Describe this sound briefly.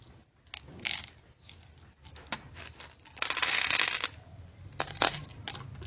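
Plastic candy packaging being handled.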